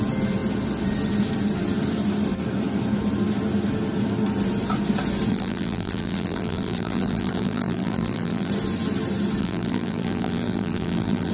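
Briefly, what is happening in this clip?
Cherry tomatoes sizzling steadily in hot olive oil in a small non-stick frying pan while their skins char, with a few light scrapes and taps of a slotted spatula turning them.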